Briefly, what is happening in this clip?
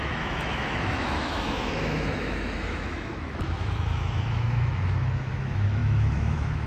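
Motor vehicle noise.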